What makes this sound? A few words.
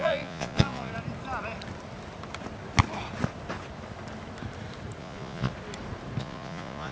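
football match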